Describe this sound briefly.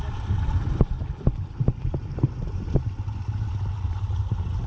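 Muffled water rumble picked up by a camera held underwater in a waterfall pool, steady and low, with irregular sharp clicks and knocks.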